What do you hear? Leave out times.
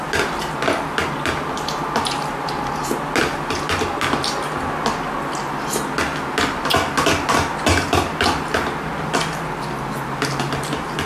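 Metal fork clicking and scraping against a plastic food container as ramen noodles are picked out and eaten, in irregular clicks with chewing and slurping between, over a steady low hum.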